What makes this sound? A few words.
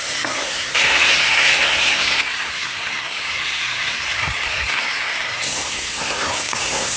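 frying meat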